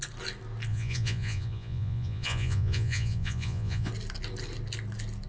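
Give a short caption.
Close-miked mouth sounds of eating a curry-coated chicken drumstick by hand: chewing, biting and gnawing the meat off the bone, with many quick wet clicks and smacks.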